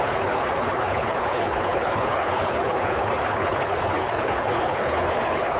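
Flowing water rushing steadily, an even noise with no breaks or separate splashes.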